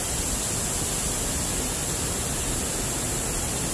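Steady rushing noise with a flickering low rumble, from wind on the microphone and a shallow river flowing over rocks.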